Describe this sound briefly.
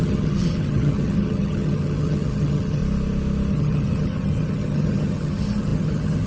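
Motorcycle engine heard from on board while riding.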